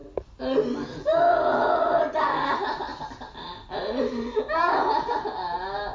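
A person's loud, wordless vocalizing in several long stretches with a wavering pitch.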